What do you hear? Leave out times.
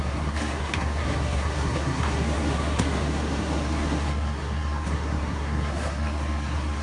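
Construction site noise: a steady low drone of running heavy equipment, with scattered knocks and clicks and faint voices.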